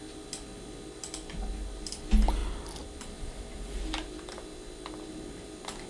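Computer keyboard and mouse clicks, a scattered handful of sharp taps, with one low thump about two seconds in.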